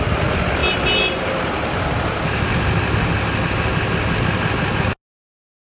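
Tow trucks driving past in a convoy, engines running steadily, with a horn toot right at the start and a shorter, higher-pitched toot about a second in. The sound cuts off suddenly about five seconds in.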